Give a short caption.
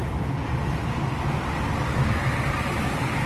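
A car's engine and road noise heard from inside the cabin while driving slowly.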